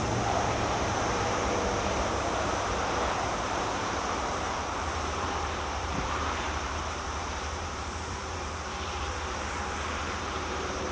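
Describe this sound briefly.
Steady low rumble of distant vehicles.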